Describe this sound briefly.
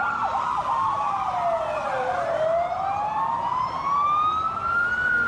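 Several police car sirens wailing at once, their slow rising and falling tones overlapping out of step.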